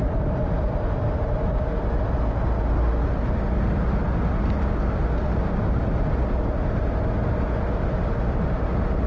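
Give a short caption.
A vehicle driving: steady engine and road noise.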